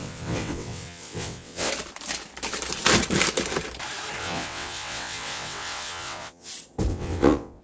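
Sponge scrubbing white plastic surfaces: an uneven rubbing scrape in strokes, then a steadier stretch of scrubbing. A couple of knocks come a little before the end, the loudest of them about seven and a half seconds in.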